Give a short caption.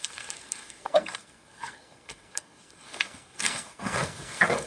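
Dry, woody garden cuttings rustling and crackling as they are forked out and chopped, with many sharp snaps and clicks.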